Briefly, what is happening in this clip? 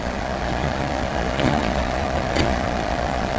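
Class 67 diesel locomotive running steadily, a low drone with a faint clicking now and then.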